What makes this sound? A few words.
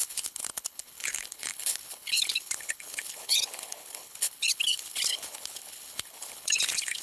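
safety chain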